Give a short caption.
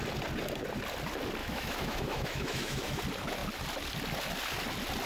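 Loud rushing and splashing water as a blue marlin thrashes against the side of a sportfishing boat.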